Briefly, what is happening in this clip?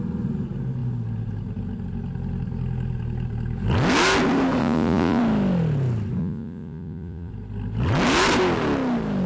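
C8 Corvette's 6.2 L V8 through a Hooker BlackHeart 304 stainless cat-back straight-pipe exhaust with no mufflers.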